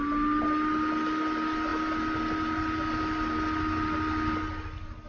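A steady machine whir with a whine, rising in pitch as it starts up and then holding steady, easing off near the end.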